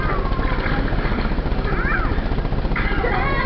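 High voices calling out briefly: a short call just after the start, another about one and a half seconds in, and a longer wavering call about two and a half seconds in, over a steady background hiss.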